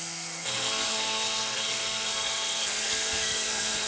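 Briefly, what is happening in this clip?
Belt grinder running with a rough cast brass piece pressed against its sanding belt: a steady abrasive hiss over the motor's hum. The sound changes abruptly several times as the clips cut.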